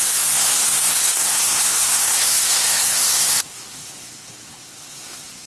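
Ice cream sandwich sizzling loudly in a hot cast-iron skillet, a steady hiss that cuts off suddenly about three and a half seconds in, leaving only faint room noise.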